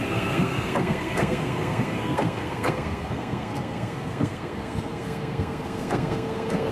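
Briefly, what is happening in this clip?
A train running slowly over the rails.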